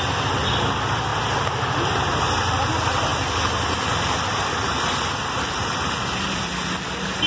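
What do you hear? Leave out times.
Cars driving through a flooded street, engines running and tyres pushing through standing water, over a steady wash of noise.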